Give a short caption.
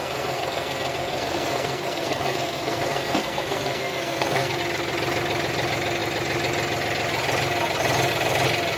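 A tractor's diesel engine running steadily, powering the hydraulics of a rear-mounted backhoe attachment as it digs soil.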